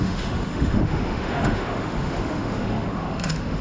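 Steady background din of a busy eatery, a low rumble with faint voices, with a few short sharp clicks about one and a half seconds in and again near the end as crab and tableware are handled.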